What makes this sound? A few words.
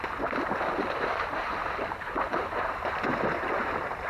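water splashing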